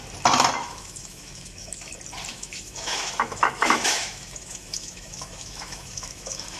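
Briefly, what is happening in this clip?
Breaded chicken deep-frying in a pot of oil, a steady sizzle.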